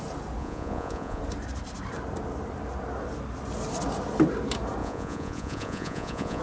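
A gloved hand working an accelerator-cable grommet into its hole in a car's bulkhead: faint rustling and scraping, with one sharp knock about four and a half seconds in.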